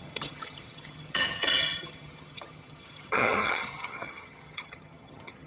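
Cutlery clinking against dishes twice in quick succession, each strike ringing briefly, then a short rustling noise about two seconds later.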